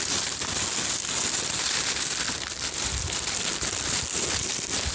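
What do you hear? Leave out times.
Irregular rustling and crackling of grass and weeds as someone walks through dense vegetation on a ditch bank.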